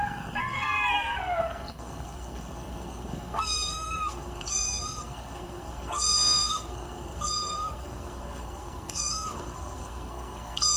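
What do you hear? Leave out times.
Cats and kittens meowing again and again in short high-pitched cries, played through a tablet's speaker.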